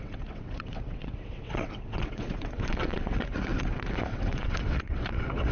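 Wind buffeting the microphone, getting stronger about halfway, over scattered sharp clicks and knocks from handling a fishing rod and reel.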